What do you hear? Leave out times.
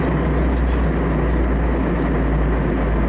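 Steady roar of an Airbus A321's engines heard inside the passenger cabin, with a deep, constant low hum beneath it.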